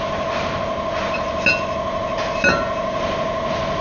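Rear brake drum of an Isuzu Highlander being slid onto the wheel hub over the brake shoes, giving two sharp metallic clinks with a short ring, about a second apart.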